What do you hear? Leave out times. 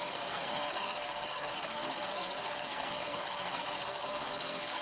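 Benchtop milling machine running, its spindle-mounted milling cutter taking a facing cut across the top of a cylinder block casting.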